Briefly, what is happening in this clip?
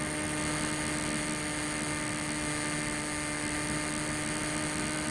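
Tek Sumo foam flying wing's electric motor and propeller whining steadily, with wind rush, heard from the plane's own onboard camera.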